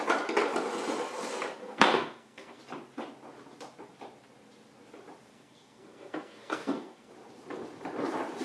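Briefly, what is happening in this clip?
Plastic toy push-wagon rolling and rattling over a hardwood floor in long stretches, with scattered knocks and clatters of plastic.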